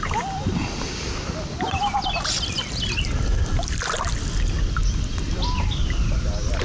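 River water trickling and lapping close by, with several short bird chirps and two brief noisy bursts about two and a half and four seconds in.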